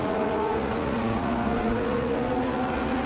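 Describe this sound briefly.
Mazda RX-8 race car's twin-rotor Renesis rotary engine heard from inside the cabin at racing speed, revs climbing through the gears.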